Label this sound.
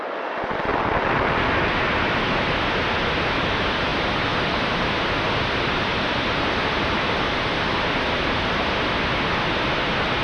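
RC airplane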